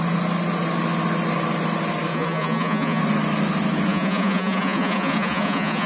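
Truck engine running steadily, a low, even hum.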